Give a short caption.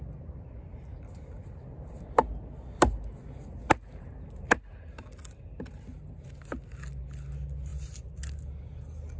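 Sharp knocks of a camp axe's steel bit tapping and biting into a small log on a chopping stump, coming in irregular groups of two to six, over a low steady rumble.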